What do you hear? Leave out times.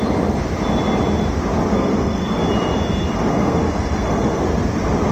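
JR East E233/E231-series electric commuter train running past the platform: steady wheel and motor running noise with faint high whines from the Hitachi IGBT inverter.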